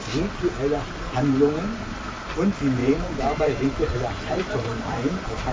Berlin, Gardens of the World, Japanese Garden - fish turns into a dragon
a tourguide explains that a Japanese garden should be looked as a 3D landscape image and that it normally conveys a legend. He also mentions the meaning of particular elements - depending on the lay out and direction of the grooves raked in the fine stones on the ground some elements represent a living creature and other inanimate objects.